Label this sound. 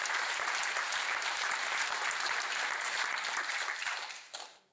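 applause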